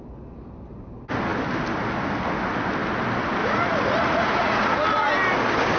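Scooter wheels rolling over rough asphalt, with wind rushing over the microphone: a steady noisy rush that starts abruptly about a second in and slowly grows louder.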